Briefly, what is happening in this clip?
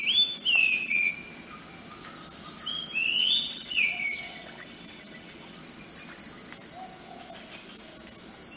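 Oriental magpie-robin singing.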